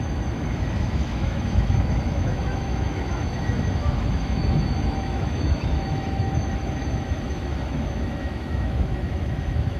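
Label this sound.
tram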